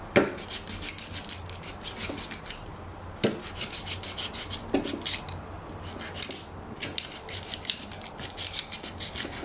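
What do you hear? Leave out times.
Kitchen knife sawing through a whole raw duck's skin and joints in many short rasping strokes while the bird is cut into parts.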